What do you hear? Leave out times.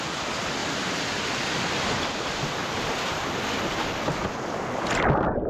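Whitewater rapids rushing loudly and steadily.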